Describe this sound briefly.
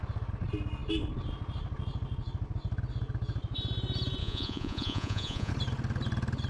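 A motor vehicle engine running steadily while travelling, a constant low drone with road noise.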